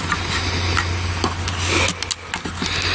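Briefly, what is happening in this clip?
Handling noise of a handheld camera: scattered clicks and knocks.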